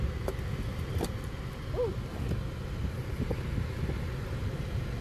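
Steady low rumble of a car cabin, with a few sharp clicks from a paperboard takeout box being opened and handled.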